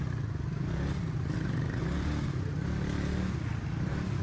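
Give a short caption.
Motorcycle engine running steadily at low speed, heard from the rider's own bike as it moves through a crowded lane behind other motorcycles.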